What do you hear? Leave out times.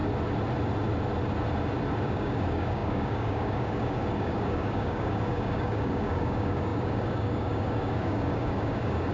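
Steady fighter-jet cockpit noise in flight: a loud, even rumble of engine and airflow heard inside the closed canopy, with a faint steady hum over it.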